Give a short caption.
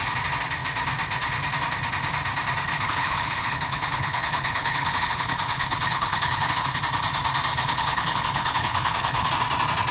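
Live steam scale model of the Union Pacific 4-8-4 Northern UP-828 working hard up a heavy grade on wet rail.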